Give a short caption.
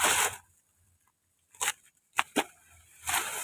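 Maize leaves being torn off the stalks by hand: dry and green leaves rustling and tearing in irregular bursts, with short snaps between.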